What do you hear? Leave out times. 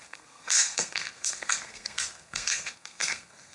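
Slime being squeezed and stretched by hand, making irregular small clicks and pops.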